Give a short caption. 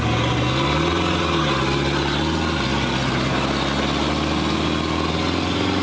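Modified Land Rover off-roader's engine revving under load as it churns through deep mud.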